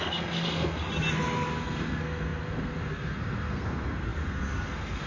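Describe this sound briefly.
Wind buffeting a phone's microphone.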